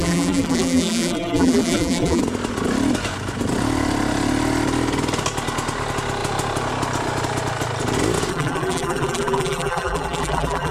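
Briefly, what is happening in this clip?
Dirt bike engine running on a trail, revved up and down repeatedly as the throttle is worked, its pitch rising and falling several times.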